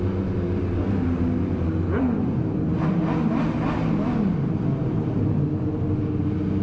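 MV Agusta Superveloce's inline three-cylinder engine running under way through its three exhaust outlets, with its note dipping and rising a few times about two and a half to four and a half seconds in as the throttle changes.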